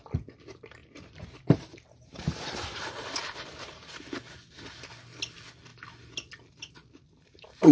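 Someone chewing a fresh hot pepper pod filled with hot sauce, with scattered crunches and wet mouth clicks. A breathy hiss comes about two and a half seconds in, and there is a short vocal sound near the end.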